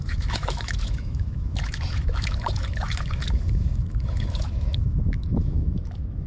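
Shallow lake water sloshing and splashing at the muddy shoreline in several short bursts, over a steady low rumble.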